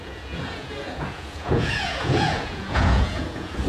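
Thumps and knocks on wooden planking inside a wooden ship's hull, the loudest about three seconds in.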